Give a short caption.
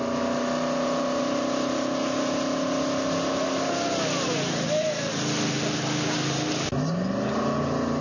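Motorboat engine revving up.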